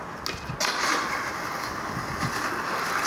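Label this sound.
skateboard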